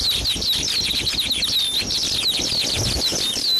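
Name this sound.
birds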